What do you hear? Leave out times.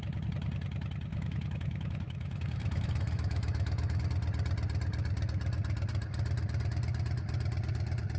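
Harley-Davidson FXDB Dyna Street Bob's air-cooled V-twin idling steadily through its exhaust.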